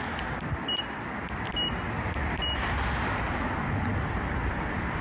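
Three short high beeps about a second apart from a 2011 Acura TSX SportWagon answering presses of its key fob, mixed with sharp clicks.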